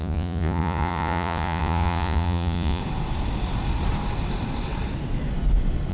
University of Colorado Boulder, Regent Drive, Boulder, CO, USA - Construct
February 2013